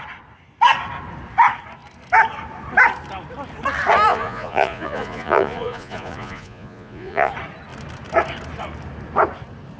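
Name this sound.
dog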